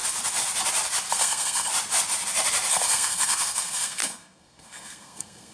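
Breadcrumbs rattling and rustling in a plastic tub as a bitterbal is shaken and rolled through the coarse crumb coating, a dense gritty hiss for about four seconds that ends in one sharp knock.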